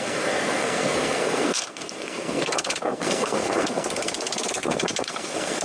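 Hatchet working green wooden poles: a sharp knock a little under two seconds in, then a fast run of clicking taps from about the middle, over a steady rustling hiss.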